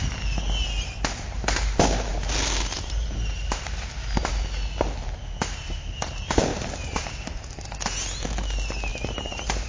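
Consumer fireworks going off all around: aerial shells and firecrackers banging and popping at irregular intervals, some sharp and loud, others softer, with high whistling tones falling in pitch now and then.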